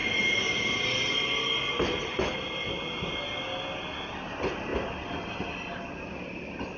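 Iyotetsu 5000 series low-floor tram moving away around a curve, its wheels squealing in a steady high tone that fades out about halfway through. Its wheels knock several times over rail joints and points, the two loudest knocks coming close together about two and a half seconds in.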